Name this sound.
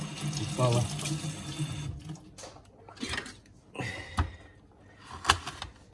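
aluminium foil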